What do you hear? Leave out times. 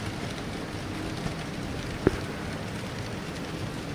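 Z scale model freight train running along its track: a steady, even rattle of many small wheels rolling on the rails.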